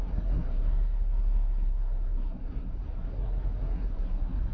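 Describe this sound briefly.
Fuso Canter light truck's diesel engine and road noise heard inside the cab as a steady low rumble while the truck drives.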